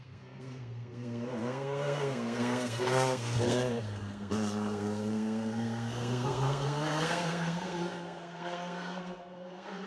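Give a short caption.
A race car's engine at full throttle on a hillclimb run. Its note grows loud as the car approaches and passes, rising in pitch as it accelerates.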